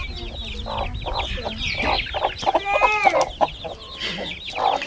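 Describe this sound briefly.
Chickens clucking.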